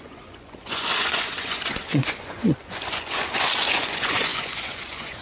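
Dry fallen leaves and twigs rustling and crackling as a hand rummages and pushes through leaf litter among rocks. It starts about half a second in and goes on in uneven crackly bursts until near the end.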